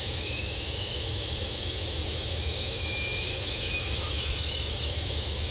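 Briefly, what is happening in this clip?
Outdoor background noise: a steady low rumble under an even high hiss.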